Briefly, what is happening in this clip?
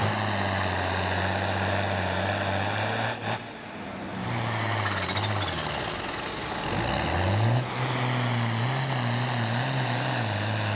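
Diesel farm tractors (a turbocharged International Harvester and a John Deere 5020) pulling the sled under full load, engines running loud and hard. The engine note rises and sags as the load builds, and it changes abruptly a few times as one pull gives way to another.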